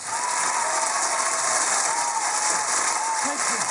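Audience applause that sets in just after the start and keeps going steadily, with a voice coming in near the end.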